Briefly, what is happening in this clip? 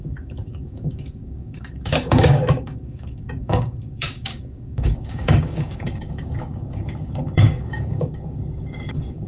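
Metal spoons clinking, knocking and scraping against the inside of a saucepan while soup ingredients are stirred, in scattered sharp taps.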